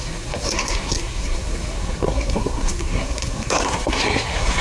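Scattered, irregular clicks and short rustles of handling, with a denser rustle a little before the end, over a steady low rumble.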